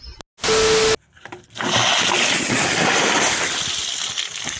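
Water gushing out of a wall and splashing heavily onto wet ground, starting about two seconds in and easing slightly. Before it, a brief loud burst of noise with a steady tone.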